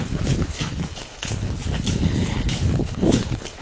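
Horses walking along a wet, muddy trail, heard from the saddle: a steady run of hoofbeats over a low rumble.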